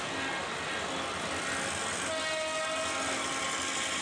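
Diesel locomotive running light along the track, its engine a steady noise, with its horn sounding about halfway through, one held blast that carries on to the end.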